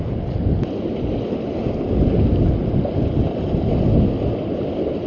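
Steady low noise of wind buffeting the microphone, with waves washing against the rocks of a jetty.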